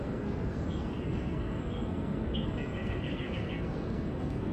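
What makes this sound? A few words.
bird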